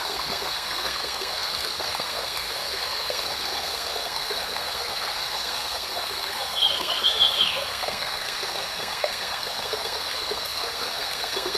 中路坑溪, 埔里鎮桃米里 - Bird calls and Stream
Early morning, Bird calls, Brook
Zoom H2n MS+XY